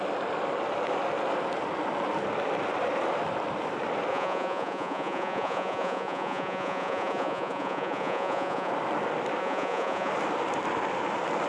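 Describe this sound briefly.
Onewheel Pint electric board rolling over pavement: a steady rush of tyre noise.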